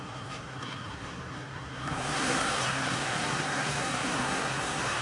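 Volvo Penta 4.3 GXi fuel-injected V6 inboard engine idling steadily. About two seconds in, it becomes louder and brighter as the engine hatch is opened.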